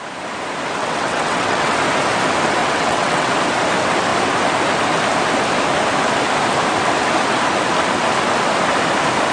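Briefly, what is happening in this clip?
Steady rushing of a mountain stream cascading over boulders, a dense white-water roar.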